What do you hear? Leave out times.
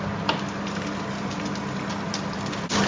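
Steady low hum of a fan oven.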